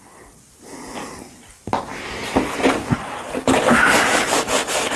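Kitchen paper towel damp with lighter fluid rubbed along the edge of a cardboard box to lift old tape glue residue. It is a soft, scratchy rubbing with small crackles that starts about two seconds in and grows louder near the end.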